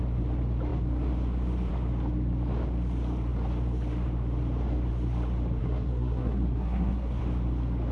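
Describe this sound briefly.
Engine of a wooden motorboat running steadily under way, with water rushing along the hull and wind buffeting the microphone.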